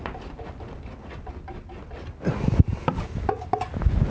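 Large palette knife dabbing and scraping thick oil paint onto a stretched canvas: soft rubbing, then a run of knocks and taps against the canvas from about halfway through.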